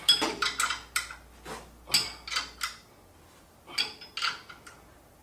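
Sharp metallic clinks of a wrench working the bolts on a Ford 9-inch rear axle housing end as they are tightened, in three short clusters of clicks.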